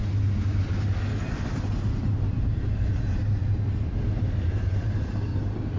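Double-stack intermodal freight train's well cars rolling past close by: a loud, steady rumble of steel wheels on the rails.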